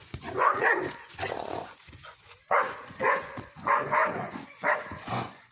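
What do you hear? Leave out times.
A dog barking aggressively at a horse: a few loud barks early on.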